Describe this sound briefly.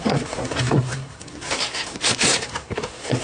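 Wooden knocks and clatter as a small wooden case is handled on a workbench.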